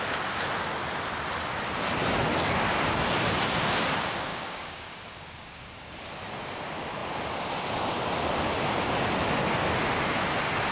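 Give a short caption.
Ocean surf on a sandy beach.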